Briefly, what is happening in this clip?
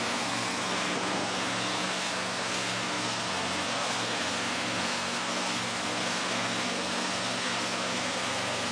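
Speedboat engine running steadily under way, under the loud, even rush of its churning wake.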